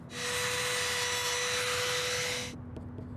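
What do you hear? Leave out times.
A woodworking power tool working a small piece of wood.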